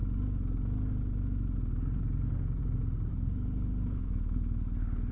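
BMW R1250GS's boxer-twin engine running steadily as the bike rolls slowly at low speed.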